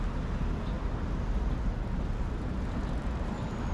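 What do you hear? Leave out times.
City street traffic: a steady low rumble of passing vehicles.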